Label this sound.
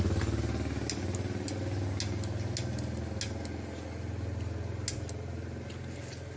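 gas burner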